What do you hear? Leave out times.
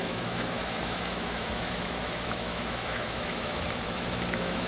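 Steady machine hum, with a few light clicks and knocks as whole fish are turned by hand on a wire grill over charcoal.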